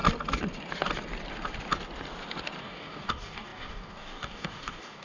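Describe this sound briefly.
Bicycle rolling over a rough dirt forest trail.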